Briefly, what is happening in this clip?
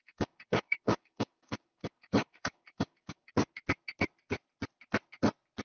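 Wooden rolling pin pounding graham crackers in a plastic zip-top bag on a countertop, crushing them to crumbs.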